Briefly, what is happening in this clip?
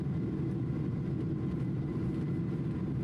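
Cabin noise inside a Boeing 767-300 as it taxis after landing: a steady low rumble with the hum of the jet engines at taxi power.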